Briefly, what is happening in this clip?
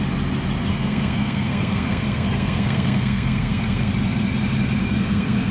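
Early-1960s Chevrolet Impala convertible's engine idling with a steady low note as the car rolls slowly past.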